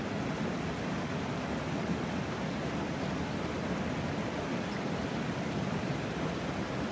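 Waterfall: a steady rush of falling water. It fades in quickly at the start, then holds even.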